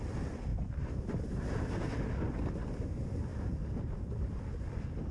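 Wind buffeting an action camera's microphone at speed down a groomed ski slope, a loud, rumbling rush, over the hiss of edges sliding and carving on packed snow.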